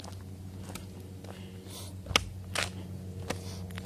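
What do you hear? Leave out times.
Footsteps of a hiker walking along a path.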